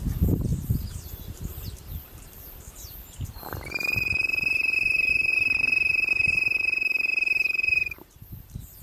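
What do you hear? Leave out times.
A codorna bird-call whistle (pio) blown in one long steady note.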